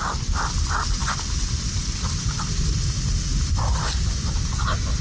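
Muscovy ducks feeding on birdseed on a concrete sidewalk: a quick, irregular run of bill taps and nibbling clicks as they peck up the seed, over a low rumble.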